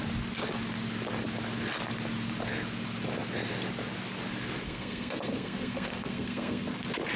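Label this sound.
footsteps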